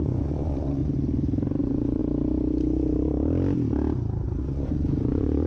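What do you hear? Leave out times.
Yamaha Warrior 350 quad's single-cylinder four-stroke engine running while riding a dirt trail, its pitch rising and falling with the throttle, with several sharp knocks and clatter from the machine over rough ground. The engine is freshly rebuilt and on its break-in ride.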